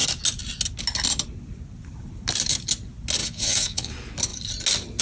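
Metal bangle bracelets clinking and sliding against each other and the tabletop as they are handled: scattered light clicks and scrapes, with one sharper clink near the end.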